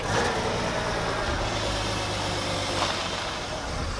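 BMW E36 engine idling steadily, started up so the car's coolant leak can be traced.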